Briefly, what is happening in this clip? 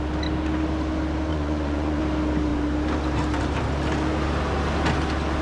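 Caterpillar 312 tracked excavator's diesel engine running steadily under work, with a steady droning tone that wavers slightly in pitch and a couple of sharp knocks from the machine.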